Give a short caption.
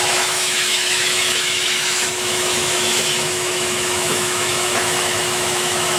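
Henry canister vacuum cleaner running steadily: a constant motor hum with one steady tone under a rush of suction air.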